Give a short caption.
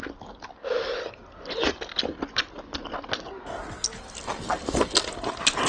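Close-miked wet chewing and lip-smacking on braised lamb-head meat, many quick clicks and smacks, with meat being pulled off the head by hand.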